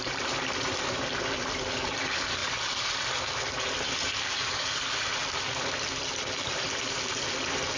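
Chicken karahi curry sizzling and bubbling in a wok over a gas flame as its yogurt gravy cooks down, with a metal ladle stirring through it. The sizzle swells a little in the middle.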